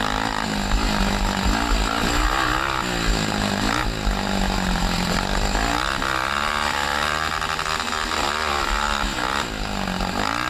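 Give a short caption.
Honda TRX300EX quad's single-cylinder four-stroke engine revving up and down again and again under racing throttle and gear changes on a bumpy dirt trail, with a few sharp knocks from the machine over bumps.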